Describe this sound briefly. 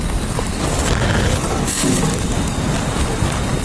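Pork shashlik on skewers sizzling over glowing charcoal, with the embers crackling and giving a few sharp pops.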